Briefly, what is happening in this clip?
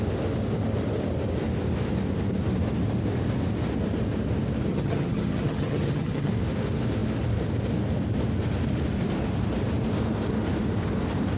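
Staten Island Railway R44 subway car running along the track, heard from inside the car: a steady rolling noise of wheels on rail.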